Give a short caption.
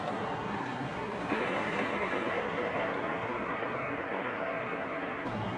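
Road traffic noise: a steady wash of cars passing on a busy multi-lane road, changing abruptly a few times.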